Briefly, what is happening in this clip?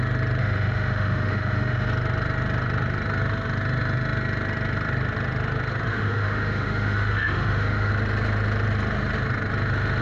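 Case 442 garden tractor's engine running steadily while its front-mounted snowblower throws snow, heard from inside the tractor's cab, with a steady whine over the engine.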